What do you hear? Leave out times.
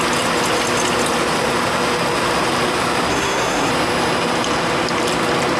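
Stir-fry vegetables (bok choy, napa cabbage, carrots, peppers) sizzling in a nonstick pan with a steady hiss, bubbling in the liquid the greens have released.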